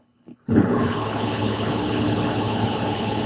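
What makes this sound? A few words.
table saw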